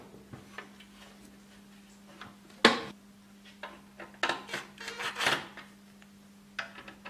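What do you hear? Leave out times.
Handling noises of a compressor pump on a wooden workbench.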